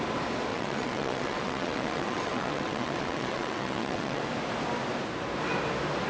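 Steady rushing air noise of the exhibit car's ventilation system, with a faint steady high hum.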